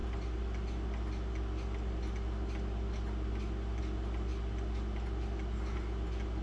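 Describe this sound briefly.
Mechanical pendulum clocks ticking, an even, regular ticking over a constant low hum.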